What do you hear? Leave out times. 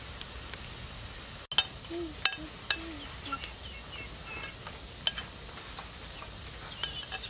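Metal ladle clinking a few times against an aluminium soup pot as fish is slid in and stirred, over a steady hiss.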